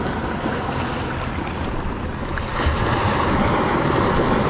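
Steady wash of small waves lapping in shallow seawater, with wind on the microphone.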